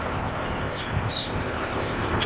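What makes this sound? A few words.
wind chimes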